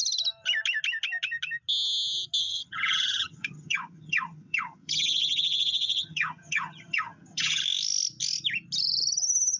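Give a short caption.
Asian pied starling singing at length: a fast, varied run of whistles, chirps and harsh rattling notes.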